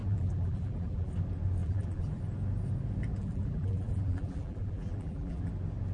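Toyota pickup truck's engine idling, a steady low drone heard inside the cab, with faint clicks of chewing over it.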